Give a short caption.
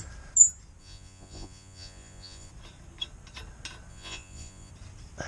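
A nut being turned by hand on the threaded end of a boat's propeller shaft: scattered light metallic clicks and scrapes, with a few brief high-pitched chirps.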